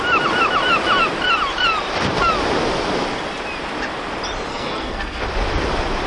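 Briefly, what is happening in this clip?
Sea surf and wind noise.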